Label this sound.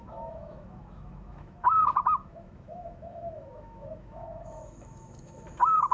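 zebra dove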